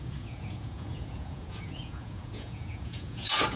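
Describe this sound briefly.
Steel aerator parts being handled during assembly: a steady low hum with faint bird chirps.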